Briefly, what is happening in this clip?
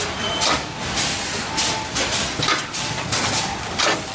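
Rollbag R2300 automatic bagger running continuously, with sharp clacks and rattles from its air-driven actuators and from sugar packets dropping through the steel hopper into the bags.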